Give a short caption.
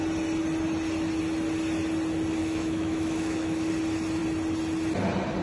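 Suspended-ceiling linear strip roll forming machine running.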